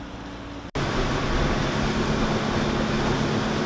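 Twin 225 hp outboard motors idling steadily; after a sudden cut about a second in, they are running at speed under a loud rush of wind and water.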